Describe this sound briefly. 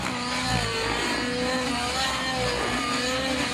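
Radio-controlled helicopter in aerobatic flight: its smoky glow-fuel engine and rotors run hard, and the pitch rises and falls over and over as it manoeuvres and passes by.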